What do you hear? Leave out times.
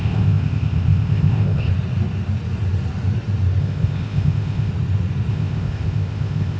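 Steady low rumble of machinery running.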